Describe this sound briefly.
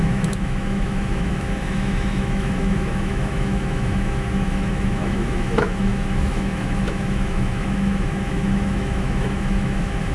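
Steady machine hum, like a fan or motor, with a constant rushing noise under a few whining tones.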